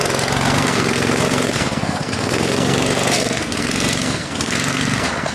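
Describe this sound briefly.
Off-road go-kart buggy's small 9 hp engine running hard, its pitch rising and falling as it revs up and eases off while the kart drives along a dirt trail.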